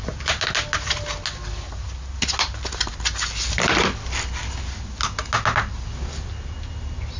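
Scattered light clicks and crinkles from a plastic sachet of powder pigment being handled and tipped into a plastic tub of powder, over a low steady hum.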